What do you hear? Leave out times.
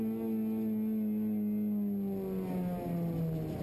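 Honda Civic Type-R rally car's 2.0-litre four-cylinder engine running, heard from inside the cabin.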